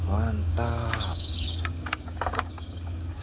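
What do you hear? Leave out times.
Outdoor ambience.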